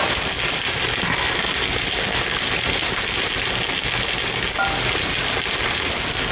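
Unniyappam fritters frying in hot coconut oil in a multi-cavity unniyappam pan: a faint, steady sizzle with fine crackling. Two light knocks, about one and four and a half seconds in, as fritters are lifted out of the oil.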